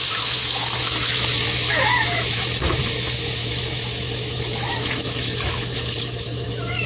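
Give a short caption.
Coconut milk squeezed by hand from grated coconut through a metal mesh strainer, pouring and dripping into a wok of fish.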